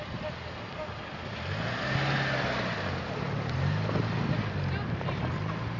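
Yugo hatchback's engine revving up and down several times as the car moves through snow, louder from about two seconds in.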